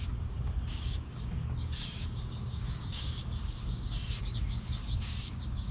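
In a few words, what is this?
spray can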